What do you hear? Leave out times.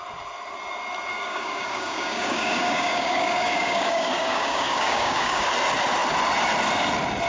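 Electric multiple unit (EMU) local train passing close by on a curve: the rumble and clatter of its wheels on the rails, with steady squealing tones from the wheels.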